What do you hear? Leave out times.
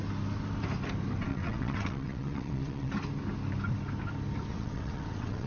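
Engine and tyre noise of a vehicle driving on a road: a steady low drone that slowly fades.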